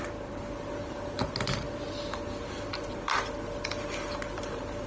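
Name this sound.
toy blocks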